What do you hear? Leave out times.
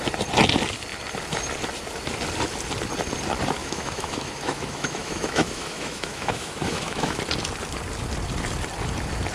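Mountain bike descending a dirt forest singletrack: tyres rolling over dirt and dry leaves, with frequent knocks and rattles from the bike over bumps, and wind rumbling on the microphone.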